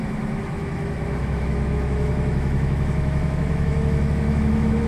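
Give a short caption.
Mercedes-Benz O 405 city bus heard from inside the passenger cabin, standing still with its diesel engine idling.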